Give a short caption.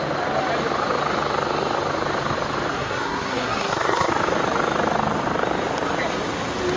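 Road traffic noise from cars and trucks stopped in a highway jam, engines running steadily.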